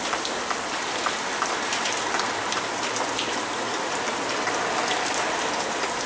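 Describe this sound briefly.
Heavy falling snow pattering on surfaces: a steady hiss dotted with many small scattered ticks.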